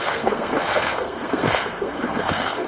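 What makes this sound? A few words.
river water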